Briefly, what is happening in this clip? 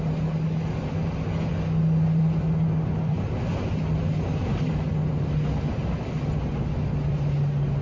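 Heavy diesel truck engine running steadily on a long downhill grade, heard from inside the cab.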